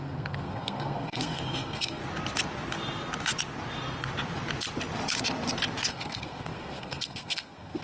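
Scissors snipping and crunching through a mud crab's shell, a run of sharp irregular clicks over a low steady hum.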